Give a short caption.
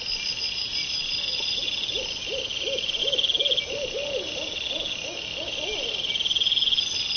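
Night insects trilling in a steady, evenly repeating pattern.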